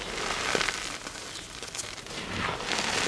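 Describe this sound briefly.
Dyed, reformed gym chalk being crushed and crumbled: gritty, crunchy crackling mixed with soft, dusty powder sounds, swelling and easing in irregular waves.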